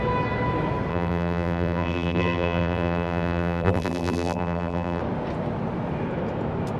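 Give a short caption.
Car assembly plant floor: a steady machinery din.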